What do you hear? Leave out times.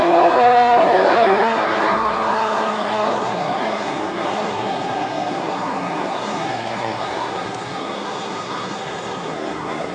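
Radio-controlled model airplane flying past.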